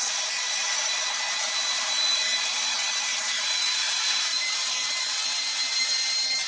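Electric air pump running steadily as it inflates a PVC inflatable boat's air chambers: a loud, even rushing whir with a thin high whine.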